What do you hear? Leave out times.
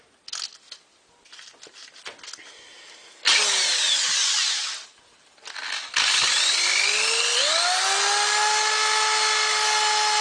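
Electric power tool fitted with a Scotch-Brite abrasive disc, scouring rust off a steel rifle barrel. A short burst first.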